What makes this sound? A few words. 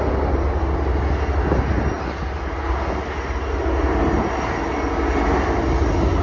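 freight train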